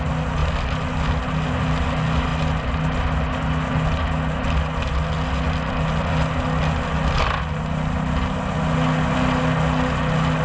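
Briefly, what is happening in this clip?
Large passenger jet boat's engines running steadily at speed, with a steady low hum under a rush of wind and water over the microphone.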